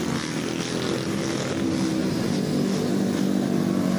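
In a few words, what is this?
motorcycle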